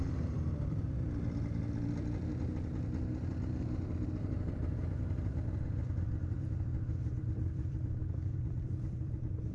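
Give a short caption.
Snowmobile engine idling steadily.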